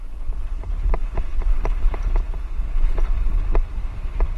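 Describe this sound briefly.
Wind buffeting the microphone of a helmet-mounted camera on a bicycle riding a dirt track, a loud low rumble. Frequent irregular clicks and knocks run through it as the bike jolts over the rough ground.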